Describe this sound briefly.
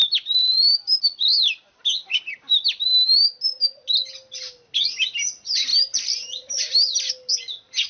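Oriental magpie-robin singing: a fast, varied stream of high whistled phrases mixed with harsh scratchy notes.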